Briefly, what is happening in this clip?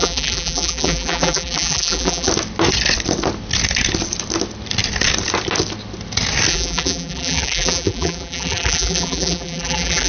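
Snap-off utility knife blade shaving a bar of dried-out soap.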